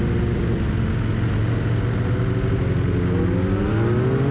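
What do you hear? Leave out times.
Aprilia Tuono 1000's V-twin engine running at road speed, holding a steady note for most of the time.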